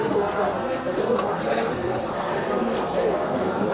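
Several people talking at once: steady, overlapping chatter of voices.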